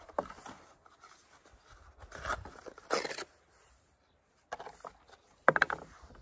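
A paper milk carton being torn and crumpled by hand into kindling for a charcoal grill, in a few separate rips and rustles. The sound cuts off suddenly shortly before the end.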